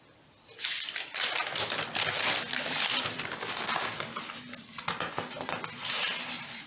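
Large sheets of paper rustling and crackling as pages are turned over by hand, starting about a second in.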